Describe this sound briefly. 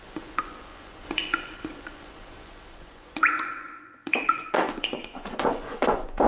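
A few faint small clicks, each ringing briefly, as small hard objects are handled.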